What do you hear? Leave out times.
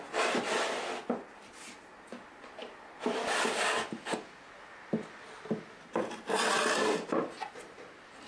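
Wooden drawers sliding in and out of the grooved slots of a plywood box.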